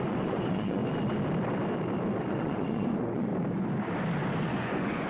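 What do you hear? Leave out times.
Loud, continuous roar of aircraft engines with a faint steady whine above it, changing in texture a few times.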